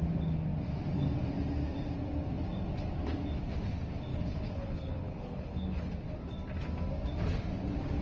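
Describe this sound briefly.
Scania L94UB Wright Solar single-deck bus's diesel engine, heard from inside the saloon while the bus is driven hard.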